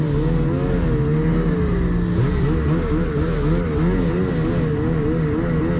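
Snowmobile engine heard from on board the sled, running hard as it rides along the trail, its pitch rising and falling repeatedly as the throttle is worked.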